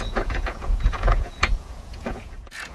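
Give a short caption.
Socket ratchet wrench clicking in repeated short strokes while bolts are tightened.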